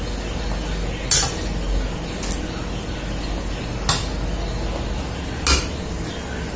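Metal spoon clinking against small steel and disposable bowls as food is scooped and served: four separate sharp clicks about a second and a half apart, the first the loudest.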